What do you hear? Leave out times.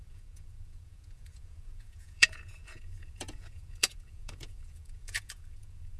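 Cooking utensils and cookware being handled.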